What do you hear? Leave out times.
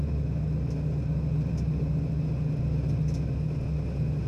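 Airliner cabin noise in flight: a steady low drone of engines and rushing air, with a faint steady high whine above it.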